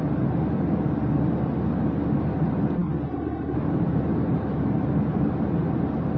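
Steady low rumble of engine and air noise, dense and even throughout, with a brief high pitched tone near the end.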